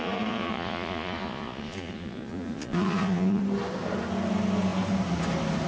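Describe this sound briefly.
Sports car and supercar engines accelerating hard, several cars in turn, each engine note climbing in pitch through the gears and dropping back briefly at each upshift.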